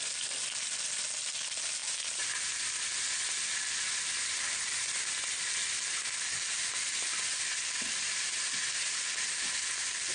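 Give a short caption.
Pieces of rabbit meat sizzling steadily as they brown in very hot canola oil and rendered pork lard in an enamelled cast-iron Dutch oven, with more pieces being laid in by hand.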